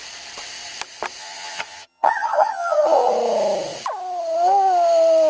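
A small white dog howling: a few faint clicks at first, then after about two seconds a short howl falling in pitch, followed by a long wavering howl that slowly falls and stops near the end.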